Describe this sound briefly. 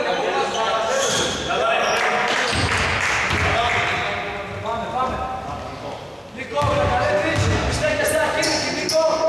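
Basketball bouncing on a hardwood court, repeated short thuds that echo in a large indoor hall, with voices calling out over them.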